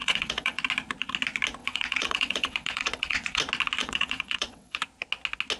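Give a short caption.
Typing on a stock KBD67 Lite R3 mechanical keyboard with lubed NK Cream switches and lubed Durock screw-in stabilizers: a fast, clacky run of key presses, pausing briefly a few times.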